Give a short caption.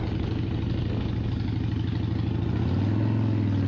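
Harley-Davidson Sportster 883 Iron's air-cooled V-twin engine running as the motorcycle is ridden, its pitch rising and falling a little several times with the throttle.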